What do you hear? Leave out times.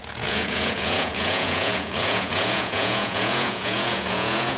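Burnout car's engine held at high revs as its rear tyres spin and smoke, with a thick hiss over the engine note.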